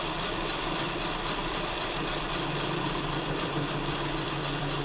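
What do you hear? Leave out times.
Atlas 10 metal lathe running with its gears whirring while a carbide insert turning tool takes a hand-fed 0.020-inch cut on a cold-rolled 1018 steel bar, with a little chatter.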